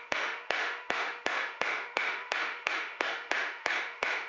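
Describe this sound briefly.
A hammer pounding a steel hollow-punch wad cutter through felt saddle-blanket material to cut a shotgun wad.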